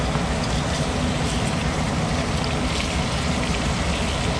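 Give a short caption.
Chicken wings frying in oil in a stainless steel wok, a steady sizzle over a constant low mechanical drone.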